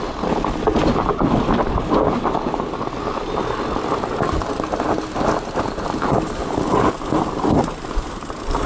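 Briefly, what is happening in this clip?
Bicycle riding over a rough trail: a continuous rumble with many irregular knocks and rattles.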